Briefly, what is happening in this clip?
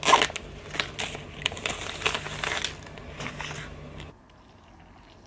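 Paper drip-coffee filter bag being handled and unfolded by hand: crinkling, crackling paper with quick sharp clicks.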